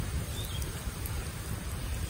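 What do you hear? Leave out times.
Wood campfire burning quietly, with a few sharp pops from the burning logs, over a low steady rumble.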